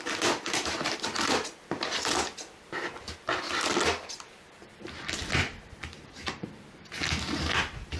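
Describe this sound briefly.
Scissors cutting and tearing the packing tape on a cardboard shipping box.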